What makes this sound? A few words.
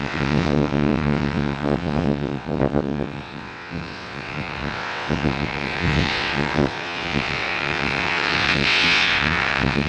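jet airliner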